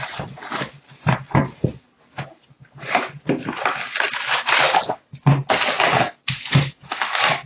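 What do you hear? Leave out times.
Plastic wrap being torn off a sealed cardboard box of hockey cards and the box opened.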